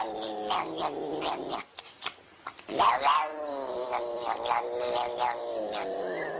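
A cat yowling (caterwauling) in two long, wavering howls, with a short break about one and a half seconds in.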